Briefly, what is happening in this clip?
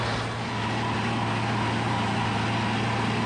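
Tractor engine running steadily under load, driving a disc mower conditioner as it cuts hay, with a constant deep drone.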